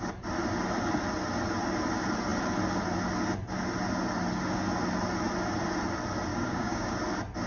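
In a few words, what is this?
tape static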